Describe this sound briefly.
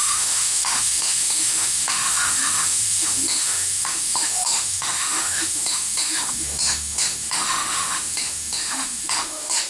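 Food sizzling in hot oil in a wok while a spatula stirs it.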